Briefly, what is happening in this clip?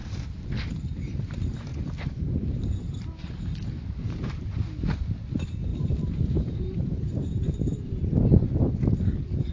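A small hand pick chipping at a packed-earth cave wall: irregular knocks and scrapes as dirt is loosened, over a steady low rumble.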